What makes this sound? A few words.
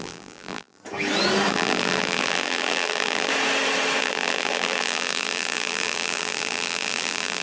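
table saw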